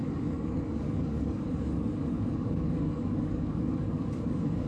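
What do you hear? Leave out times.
Combustion fan of a Potterton Kingfisher MF gas boiler running steadily with a low hum, a boiler fan fault where the fan runs while the air pressure switch has yet to prove airflow for ignition.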